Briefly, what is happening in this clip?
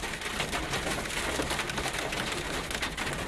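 Heavy rain and hail pelting a vehicle's roof and windshield, heard from inside the cab as a loud, dense clatter of impacts that keeps up steadily.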